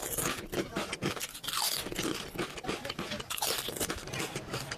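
A man biting and chewing food close to the microphone: a grilled chicken drumstick, then a flatbread wrap, heard as many short, irregular crunches and mouth clicks.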